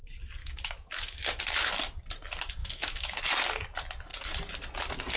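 Basketball card pack wrapper crinkling and tearing open, heard as a run of short rustles with two louder bursts about one and three seconds in.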